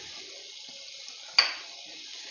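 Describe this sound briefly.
Cumin seeds and whole spices with a pinch of asafoetida sizzling faintly in hot oil in a steel kadhai, tempering the spices. A few sharp clicks or knocks sound over the sizzle.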